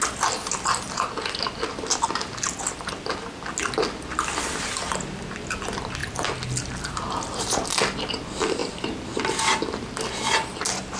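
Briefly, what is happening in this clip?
Close-miked eating: wet chewing and biting of a sinewy beef meatball in chili sauce and a crisp fried piece.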